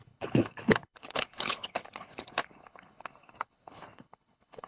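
Knife blade scraping the scales off a small tilapia, a quick run of short rasping strokes that stops about three and a half seconds in, followed by a faint rustle.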